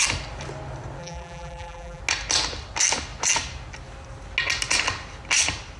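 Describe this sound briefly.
A 1/4-inch drive hand ratchet clicking in short bursts, with pauses between, as the beadlock ring bolts are snugged down lightly by hand, not yet torqued.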